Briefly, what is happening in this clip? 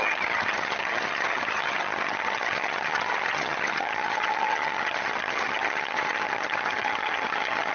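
Large concert audience clapping and cheering steadily, with a few long held calls standing out above the clapping.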